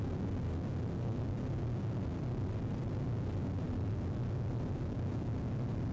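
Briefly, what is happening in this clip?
A loud, unchanging wall of dense noise, heaviest in the low end, with no pitch, rhythm or breaks: a harsh-noise-wall style noise recording.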